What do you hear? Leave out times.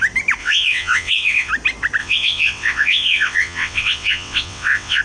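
Olive-winged bulbuls singing.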